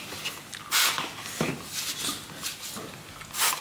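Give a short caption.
Trigger spray bottle of citrus degreaser being squirted onto a bicycle fork's rusty outer tube. A few scattered sprays come first.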